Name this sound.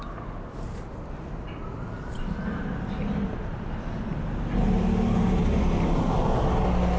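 siren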